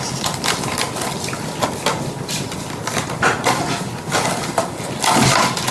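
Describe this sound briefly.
Masking tape being peeled off a clear plastic RC truck body and the thin body shell being handled: faint, irregular crackles and ticks.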